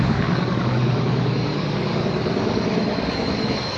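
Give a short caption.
Boeing 747's jet engines running steadily, heard as a constant rush with a thin high whine. Road traffic passes close by.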